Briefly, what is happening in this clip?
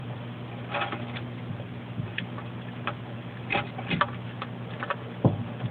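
Bearded dragon biting and chewing a piece of carrot.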